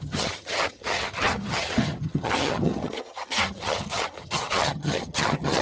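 Sneakers scuffing and sweeping snow across the ice of a frozen lake, a quick run of repeated scraping strokes.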